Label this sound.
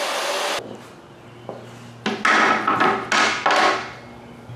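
table saw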